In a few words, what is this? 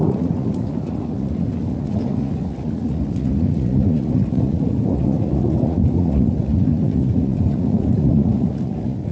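thunder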